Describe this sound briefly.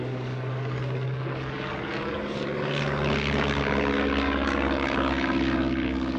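Stampe SV4C biplane's piston engine and propeller running through an aerobatic display.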